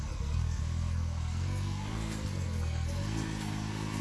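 Side-by-side UTV engine running under the driver's throttle, its revs stepping up and down a few times as it works on the climb.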